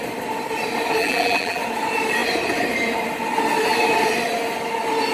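Freight train of autorack cars rolling past close by: steady rumble of steel wheels on rail, with wavering high-pitched wheel squeal that comes and goes.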